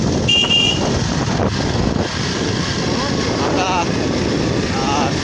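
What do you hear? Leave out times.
Motorcycle on the move, its engine running under heavy wind noise on the phone microphone.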